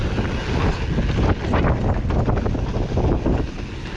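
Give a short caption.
Wind buffeting the microphone while a Commencal Supreme DH29 downhill mountain bike rides down a loose gravel trail. The tyres crunch over the stones and the bike rattles with many irregular knocks from the rough ground.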